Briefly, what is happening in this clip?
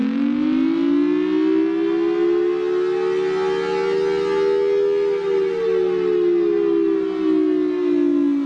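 Federal Sign & Signal Thunderbolt 1003 siren sounding a two-tone chord from its rotating horn.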